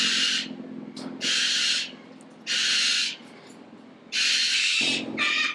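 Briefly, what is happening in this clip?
Cockatoos screeching.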